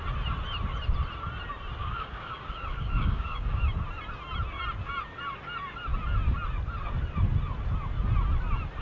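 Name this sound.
gull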